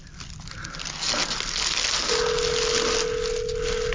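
Cell phone ringback tone heard through the phone's speaker: one steady ring lasting about two seconds, starting about halfway through, as an outgoing call waits to be answered. Before it there is rustling of clothing and handling of the phone.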